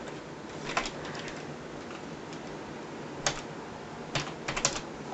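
Computer keyboard keystrokes: a few scattered key clicks with a quick cluster near the end, over a faint steady hiss.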